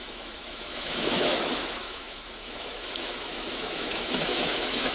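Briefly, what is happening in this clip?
Sea surf.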